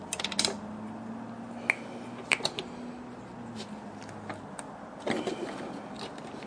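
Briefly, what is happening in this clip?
Scattered small clicks and taps of a plastic bottle and its cap being handled.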